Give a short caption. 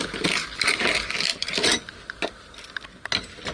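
Rubble and bits of flooring being picked and scraped out of a hole cut in a floor: irregular clinks, scrapes and rattles.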